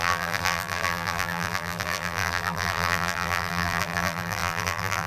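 Petrol-engine tamping rammer running steadily, its foot hammering the ground in rapid repeated impacts. The uploader says the machine is not running normally and is not compacting well.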